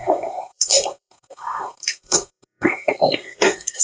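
Fingers picking and pulling at the top of a cardboard trading-card box to open it: a scattering of faint clicks and scratches, about a dozen in all, with a small cluster towards the end.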